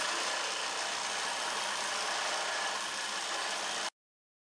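Corded reciprocating saw with a carbide-tipped Diablo metal-cutting blade running at full speed, cutting into the rusted steel stud of a sway bar end link. The steady saw noise cuts off suddenly about four seconds in.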